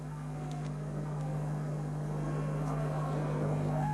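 A steady low drone under a rushing noise that slowly swells louder, with a few faint gliding tones.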